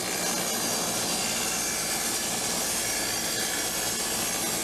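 Table saw running steadily while ripping a treated pine 2x6 lengthwise against the fence.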